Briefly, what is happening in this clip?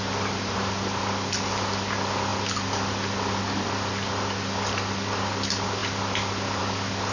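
A person slurping and chewing noodles.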